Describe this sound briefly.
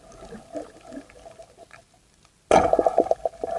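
Muffled underwater sounds picked up through a camera's waterproof housing.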